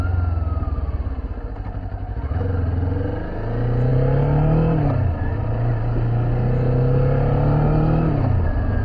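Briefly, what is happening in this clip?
Kawasaki Z400's parallel-twin engine heard from the rider's seat, giving a deep growl as it revs up through the gears several times and drops back at each shift, with a steady rush of wind.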